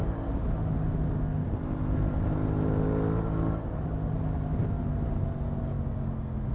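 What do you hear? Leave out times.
Aprilia Tuono 660's parallel-twin engine heard from the rider's seat.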